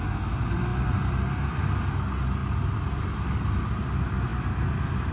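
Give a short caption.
Kubota M6040SU tractor's four-cylinder diesel engine running steadily under load in deep mud with its rotary tiller, with a fainter whine that wavers in pitch. The sound slowly grows quieter as the tractor pulls away.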